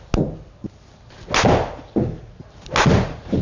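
Golf iron shots struck off a hitting mat into a simulator screen: two loud, sharp strikes about a second and a half apart, with fainter knocks between them.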